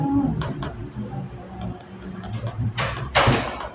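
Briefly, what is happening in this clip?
Light clicks of plastic chess pieces being set down on the board.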